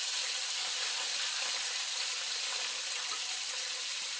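Chicken thighs frying in shallow hot oil in a skillet: a steady, even sizzle.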